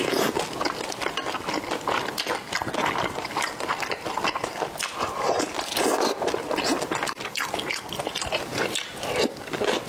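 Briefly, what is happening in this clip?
Close-miked biting and chewing of a Korean-style rice-filled blood sausage (sundae) dipped in chili oil, heard as a dense run of small mouth clicks without a break.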